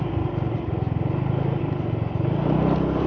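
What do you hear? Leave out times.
Motorbike engine running while riding, with road and wind noise.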